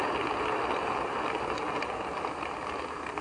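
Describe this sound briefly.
Model train running along the track, heard from aboard a coach.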